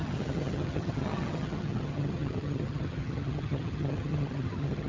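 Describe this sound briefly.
Steady low rumble of moving air, heaviest in the bass and without any clear pitch.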